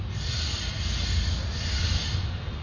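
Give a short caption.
Steady low rumble of outdoor background noise.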